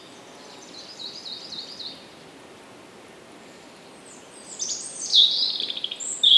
Soundscapes > Nature
Singing birds in the morning Mic: Matched stereo pair NT5 Rode Recorder: Zoom H5
ambiance, field-recording